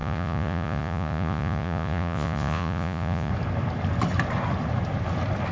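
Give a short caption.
Pork stew bubbling at a steady simmer in a stainless steel pot, a constant bubbling hiss with a low hum underneath.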